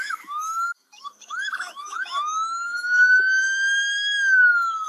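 Police car siren heard through body-camera audio: a fast yelp at the start and again briefly about one and a half seconds in, then a long wail that rises slowly, holds, and falls away near the end.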